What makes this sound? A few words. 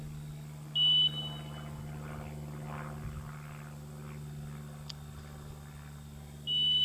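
dog whistle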